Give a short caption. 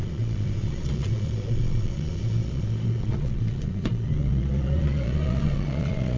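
Volvo L60H wheel loader's diesel engine running hard under load while pushing snow, with a whine that rises and falls several times as the machine works and lifts the loaded snow pusher.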